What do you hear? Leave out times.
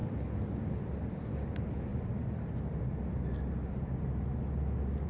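A steady, low engine rumble with a hum whose pitch lines swell and fade, and a few faint clicks over it.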